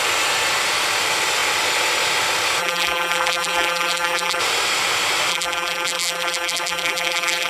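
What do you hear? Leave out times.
Hot air rework gun blowing steadily onto a phone mainboard to heat off a plastic battery connector: an even airy hiss with a faint steady whine.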